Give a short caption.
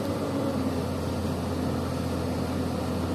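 Diesel engine of a Hyundai 220LC-7 crawler excavator running under load as it handles a concrete pipe, its note shifting as the hydraulics work.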